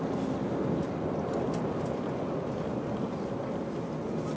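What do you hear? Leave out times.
Steady drone of a Toyota Tacoma pickup heard from inside the cab while driving: engine and tyres on a snow-packed road, with a few faint ticks and rattles.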